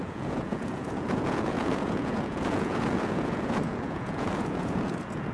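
Airbus A380 approaching on final to land, its four turbofan engines making a steady, deep rushing noise.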